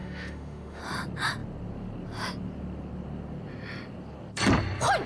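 A woman's short, shaky breaths and sniffs as she holds back tears, four of them over a low steady hum, then a sudden louder gasp near the end.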